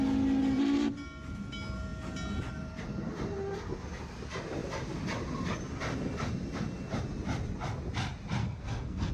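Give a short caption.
Norfolk & Western 611, a 4-8-4 steam locomotive, working a passenger train past at close range.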